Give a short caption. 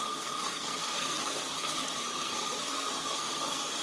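Water from a bathtub tap pouring steadily into the tub and splashing over hands rinsing a sponge under the stream.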